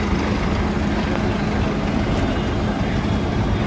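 A bus engine idling, a steady low rumble with a faint constant hum.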